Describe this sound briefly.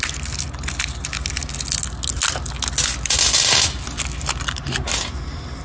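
A small clear plastic hardware bag being cut open with a pocket knife and crinkled, with small metal mounting brackets clicking against each other. Scattered sharp clicks.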